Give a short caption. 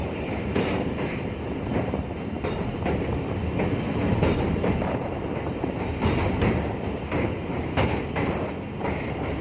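Wheels of a moving passenger train rolling over the rails of a steel girder bridge.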